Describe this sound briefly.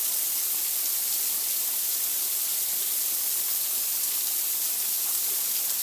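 Small waterfall pouring over rocks into a stream: a steady, loud rush of water.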